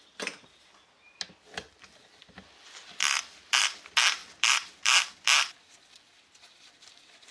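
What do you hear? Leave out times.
Wrench working the connecting-rod cap bolts of a small tiller engine.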